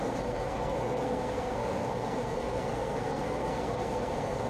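Steady low mechanical hum, even in level, with no distinct knocks or clicks.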